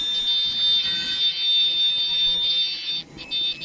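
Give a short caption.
Disposable face-mask production machine running, with a steady high-pitched whine over the rattle of its rollers and gears; the whine dips briefly a few times.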